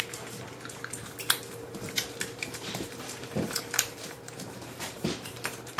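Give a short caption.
Puppies nursing from their mother on a tile floor: small whimpers, soft clicks and scuffling as they push in to feed, over a steady low hum.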